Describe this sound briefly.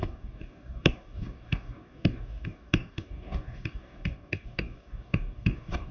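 Pen stylus tapping and clicking on a tablet screen while handwriting.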